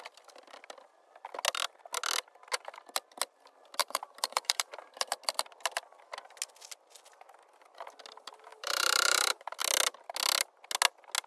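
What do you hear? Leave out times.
A rapid, irregular clatter of clicks and knocks from wooden boards and tools being handled during work on a shed wall.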